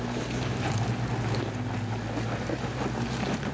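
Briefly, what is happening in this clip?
Off-road vehicle engine running at a steady low speed, with wind buffeting the microphone.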